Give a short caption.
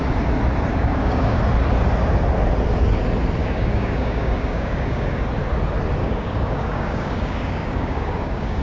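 Outdoor road-traffic noise: a steady rush of passing vehicles.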